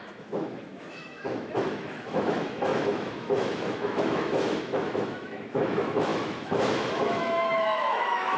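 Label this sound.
wrestling ring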